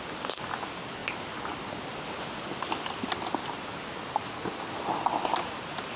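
Scattered small crackles and ticks as a deer hide is pulled off the carcass by hand, with two sharp clicks in the first second and a half, the loudest sounds.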